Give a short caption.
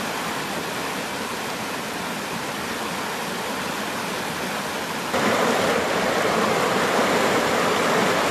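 Shallow rocky stream rushing and splashing over stones, a steady dense rushing of water.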